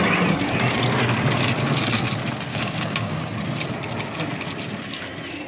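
Stroller wheels rolling over an asphalt path: a steady noisy rumble with fine gritty crackles, starting abruptly and slowly easing off near the end.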